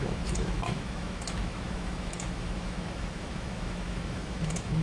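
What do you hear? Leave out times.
Scattered light clicks from a computer mouse and keyboard at a desk.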